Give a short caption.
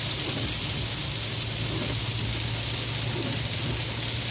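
Heavy rain drumming on a car's roof and windshield, heard from inside the moving car as a steady even hiss, with scattered short taps. A steady low hum from the car's engine and tyres runs underneath.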